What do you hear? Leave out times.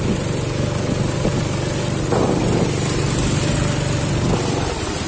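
Underbone motorcycle's small engine running steadily at low speed.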